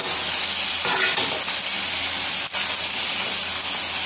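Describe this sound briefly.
Gram-flour onion pakodas deep-frying in hot oil in a metal kadai, a steady sizzle. Now and then there are brief clicks and scrapes from a slotted spoon stirring them in the pan.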